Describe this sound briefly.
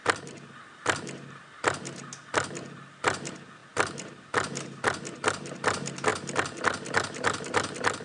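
Timer-switched electromagnetic coil pulsing the piston of a homemade crank engine model, each pulse a sharp clack.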